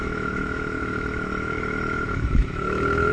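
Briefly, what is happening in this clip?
Dirt bike engine running under way, its pitch rising and falling as the rider rolls on and off the throttle.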